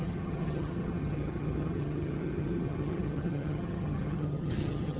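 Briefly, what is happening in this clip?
Interior sound of a 2008 Orion VII NG CNG transit bus under way: its Cummins Westport ISL G natural-gas engine and ZF six-speed automatic running with a steady low rumble, heard inside the cabin near the rear.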